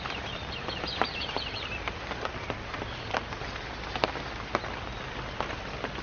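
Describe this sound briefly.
Steady rain falling on foliage, with frequent sharp taps of drops striking leaves.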